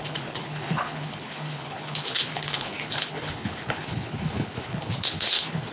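Scissors snipping into the white wrapping of a gift box, then the wrapping being pulled and torn off by hand: a run of sharp snips and crinkly crackles, the loudest a little over four and a half seconds in.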